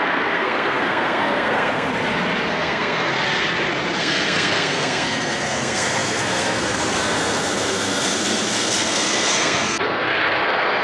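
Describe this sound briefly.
A four-engined Boeing 747 jumbo jet passes low overhead on approach to land with its landing gear down.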